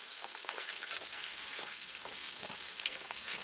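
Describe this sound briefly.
Garden hose spray nozzle jetting water onto concrete.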